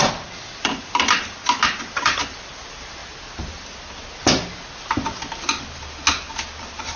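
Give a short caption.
Flathead screwdriver turning out the long grip screw of an AMD-65 rifle: a run of irregular small clicks and taps.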